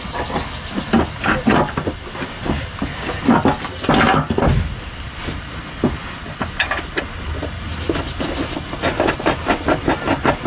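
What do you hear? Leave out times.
Steel mounting bolts clinking against a new blade spindle housing and the steel mower deck as they are fitted and threaded in by hand.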